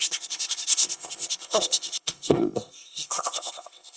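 A small folded strip of sandpaper rubbed by hand on the wooden stock of a vintage sliding T-bevel, making quick back-and-forth rasping strokes. The strokes pause briefly about three seconds in, then go on more softly.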